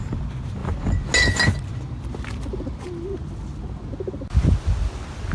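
Glass bottle dropped into a glass recycling container, landing with one loud clink against the glass inside about one and a half seconds in and a smaller clink just after.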